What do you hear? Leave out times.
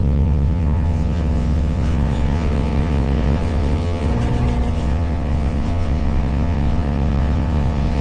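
Mitsubishi Pajero V6 engine running steadily at low speed as the 4x4 crawls along a dirt track.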